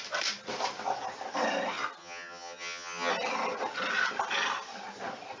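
A dog vocalizing in several short bouts over a few seconds, the sharpest about half a second in.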